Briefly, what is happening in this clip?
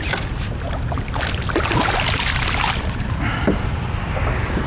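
Steady low rumble of wind and water around a fishing kayak.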